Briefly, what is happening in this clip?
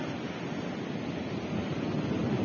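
Rough-sea surf breaking and washing up onto a sandy beach, with wind buffeting the microphone.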